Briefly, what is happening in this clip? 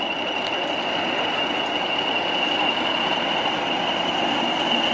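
Class 40 diesel-electric locomotive 40145 running slowly, its English Electric 16-cylinder diesel engine rumbling under a high, steady turbocharger whistle, the sound that earns the class its 'whistler' nickname.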